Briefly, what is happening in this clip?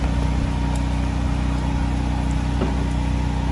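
A steady low mechanical hum, like a motor running, throughout.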